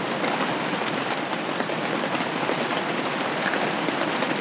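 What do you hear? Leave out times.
Steady heavy rain drumming on a camping shelter, heard from inside as a dense, even patter of countless drops.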